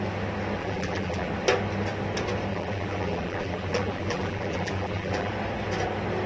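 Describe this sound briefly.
Steady low hum of room tone with faint clicks at irregular intervals.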